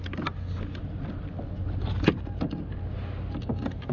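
Scattered knocks and taps on a plastic kayak as gear is moved about, the loudest a sharp knock a little past the midpoint, over a steady low rumble.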